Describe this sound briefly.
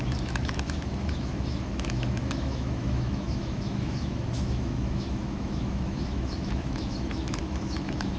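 Plastic ice-cream wrapper crinkling and clicking in scattered small crackles as it is handled, over a steady low rumble.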